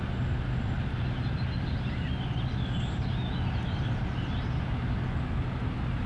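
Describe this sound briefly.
Small birds chirping and singing over a steady low engine-like hum.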